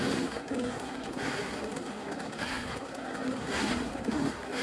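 Dirt bike engine running at low speed over rough ground, the throttle opened in short surges, with a few brief louder bursts about one and a half, two and a half and three and a half seconds in.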